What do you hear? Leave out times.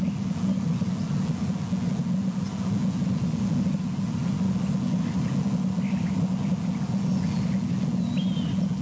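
Steady low rumble on the camera's outdoor microphone.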